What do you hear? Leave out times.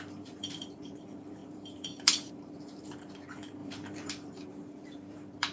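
Scattered light taps and clinks on a stainless steel bowl as a whole fish is handled and rubbed with salt in it.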